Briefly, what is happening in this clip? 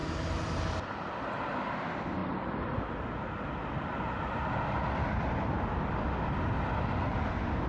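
A multi-axle mobile crane driving in street traffic, a loud, even road and engine noise.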